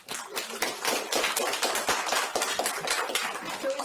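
Audience applause: many hands clapping steadily.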